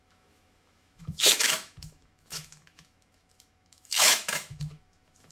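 Tape being pulled off the roll and torn into strips: two long, loud rips about two and a half seconds apart, with a few shorter crackles of tape between them.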